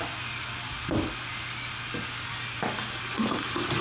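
Handling noises from a trading card in a clear plastic case being pulled out of a foam-lined box and set down on a table: one sharp click about a second in, then a cluster of small clicks and knocks near the end.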